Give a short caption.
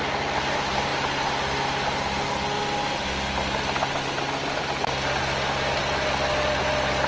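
Diesel engine of heavy earthmoving machinery running steadily at a constant speed.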